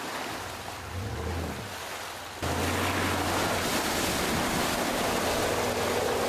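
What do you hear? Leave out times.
Ram 1500 Rebel pickup with a 5.7 Hemi V8 driving off-road.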